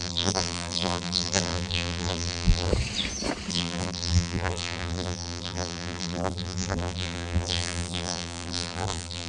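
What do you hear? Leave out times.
Small birds chirping repeatedly, faint, with occasional quiet footsteps on stone paving.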